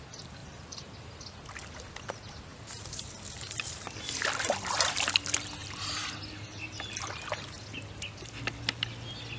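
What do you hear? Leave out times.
Shallow muddy pond water sloshing and splashing as a person wades and works her hands through it.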